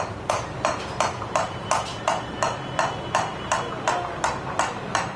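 Boondi being made: a ladle tapping steadily on a perforated metal skimmer, about three sharp knocks a second, shaking gram-flour batter through into hot ghee. Underneath, the ghee sizzles and froths as the drops fry.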